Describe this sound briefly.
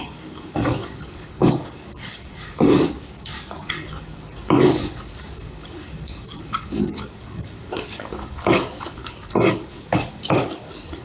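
Close-up eating sounds: chewing and mouth noises, with irregular clicks and scrapes of a metal spoon and fork against the plate.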